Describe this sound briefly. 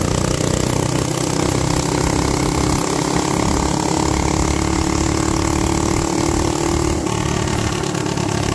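Hopped-up Predator 212cc single-cylinder four-stroke minibike engine (hemi head, flat-top piston, CL3 cam, Mikuni VM22 carb) running hard at high revs under load, its note climbing slowly and dropping back briefly a few times before climbing again. Wind rushes over the microphone throughout.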